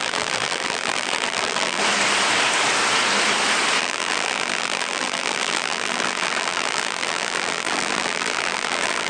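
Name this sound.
applause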